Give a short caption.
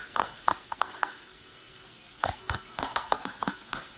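Fingertips raking and flicking across the bristles of a hairbrush held close to the microphones, making rapid crisp clicks and scratches.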